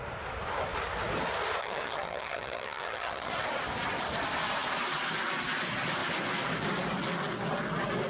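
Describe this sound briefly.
Fighter jet flying low past with its jet engine running loud.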